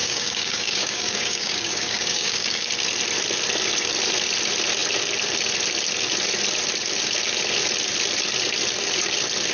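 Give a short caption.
Water from the fill spout of a vintage Wards top-loading washer with a Norge control panel, pouring steadily into the tub as it fills.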